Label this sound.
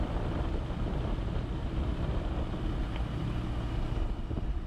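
aircraft engine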